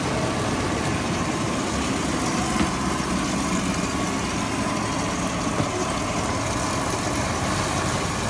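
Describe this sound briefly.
Waste-textile fiber opening machines running.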